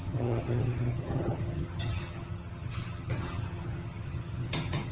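A spatula stirring and scraping tomato pulp as it cooks in oil in a kadai, with a few sharp clinks against the pan, over a steady low hum.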